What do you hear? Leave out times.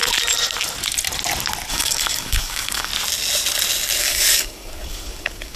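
Drink-mix stick packet crinkling and tearing open.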